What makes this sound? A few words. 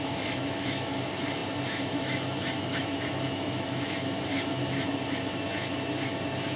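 safety razor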